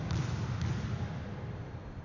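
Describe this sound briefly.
Volleyballs being hit and bouncing on the floor of an echoing sports hall: several sharp thuds over a steady low rumble of hall noise.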